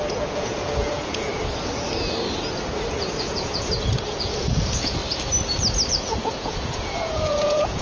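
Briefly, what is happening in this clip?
Domestic hens clucking, with high chirps from small birds around them.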